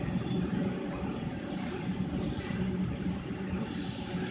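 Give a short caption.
Freight train of autorack cars rolling past at close range: a steady rumble and rattle of steel wheels on rail, with brief high-pitched wheel squeal in the latter part.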